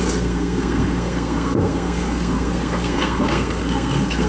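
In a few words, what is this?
glass bottle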